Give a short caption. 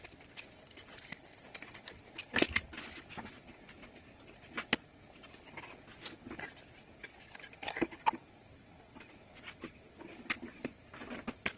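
Foam-board 3D puzzle pieces being handled, pressed out of their sheets and slotted together: irregular small clicks, taps and rustles.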